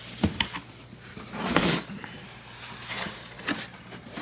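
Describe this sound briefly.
A cardboard box and its packaging being handled and opened: a string of knocks, clicks and rustles.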